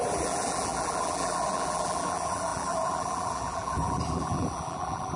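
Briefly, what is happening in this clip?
Stockholm metro train pulling away from the platform into the tunnel, its rumble fading steadily, with a thin squeal of wheels on rail.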